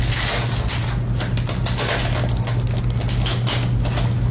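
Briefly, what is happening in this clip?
A Pokémon Burning Shadows foil booster pack being crinkled and torn open close to the microphone.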